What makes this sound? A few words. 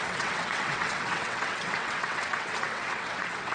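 applause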